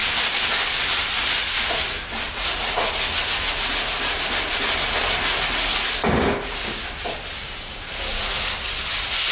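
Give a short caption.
Hand sanding a Land Rover bonnet with coarse 60-grit abrasive, rapid scratchy back-and-forth strokes roughing up the panel as a key for body filler.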